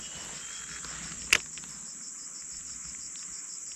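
Steady high-pitched trilling chorus of insects in the forest, with a fine even pulse. A single sharp click cuts through it about one and a half seconds in.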